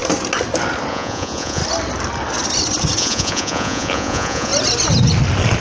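Bicycle riding along a paved street: an even rolling noise from the tyres and bike, with scattered sharp clicks and rattles from the bike and the handheld phone.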